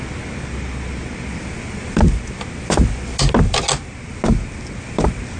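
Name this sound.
footsteps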